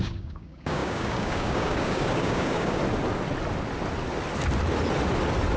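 A steady rushing noise that starts abruptly about a second in, with some low rumbling and a brief sharp tick about halfway through.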